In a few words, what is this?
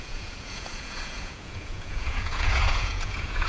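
skis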